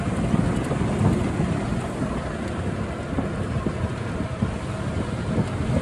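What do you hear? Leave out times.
Steady wind buffeting the phone's microphone: a continuous low rush with no pauses.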